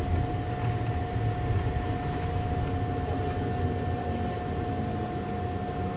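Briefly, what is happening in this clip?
Airport people-mover tram running on its guideway, heard from inside the car: a steady rumble with a constant hum over it, easing a little as it enters the station.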